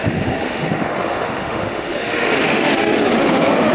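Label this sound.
ocean waves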